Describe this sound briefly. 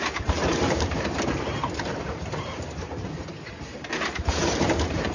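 Fully automatic plug crimping machine running.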